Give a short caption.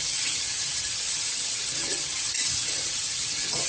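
Grated carrots frying in hot ghee in a kadhai, with a steady soft sizzle.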